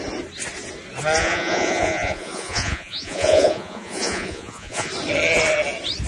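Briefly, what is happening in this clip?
Sheep bleating, a ewe and her newborn lamb calling: about four bleats, two of them long and wavering.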